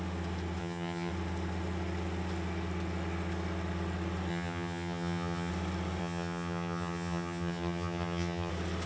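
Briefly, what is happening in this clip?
John Deere 1025R sub-compact tractor's three-cylinder diesel engine running steadily at a constant speed, with a deep, even hum.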